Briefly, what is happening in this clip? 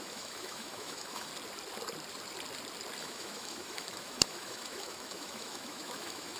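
Shallow river rushing steadily over rocks and stones.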